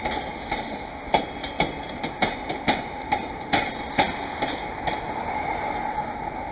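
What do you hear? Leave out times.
JR West 201 series electric train pulling away, its wheels clacking over rail joints and points in a quick, uneven run of clicks.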